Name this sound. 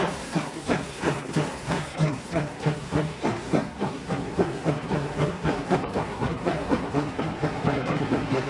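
steam locomotive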